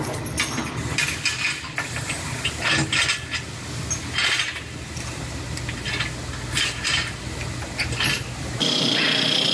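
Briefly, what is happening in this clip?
Collision-repair work at a Car-O-Liner frame-straightening tower, with metal clanks and rattles from chains and clamps being rigged to pull out a pushed-in rear body panel. This comes in short cuts.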